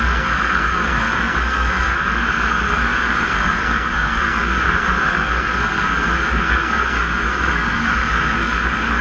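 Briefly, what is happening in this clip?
Snowmobile engine running steadily at trail-cruising speed, an even drone with no change in pitch, over a heavy low rumble of wind on the microphone.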